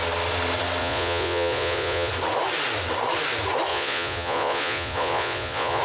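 Ariel Atom 500's V8 engine idling, then from about two and a half seconds in revved in a quick string of about seven throttle blips, each rising sharply and dropping back.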